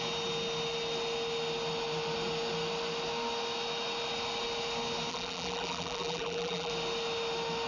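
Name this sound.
CNC router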